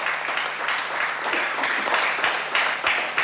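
A small group applauding: many hands clapping quickly and unevenly together.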